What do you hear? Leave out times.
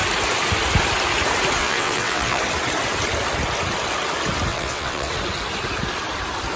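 Water rushing steadily, with wind buffeting the microphone in irregular low gusts.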